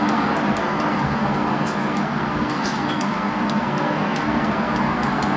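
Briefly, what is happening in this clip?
Smartphone on-screen keyboard clicking as someone types.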